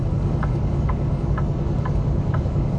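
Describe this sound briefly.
Semi truck, a Kenworth T680, cruising on the highway: a steady engine and road rumble in the cab.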